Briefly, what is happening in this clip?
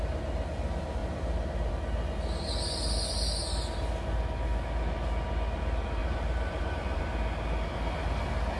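Hitachi Azuma passenger train pulling slowly into a platform: a steady low rumble and running hum with several steady tones, growing a little louder as the train draws alongside.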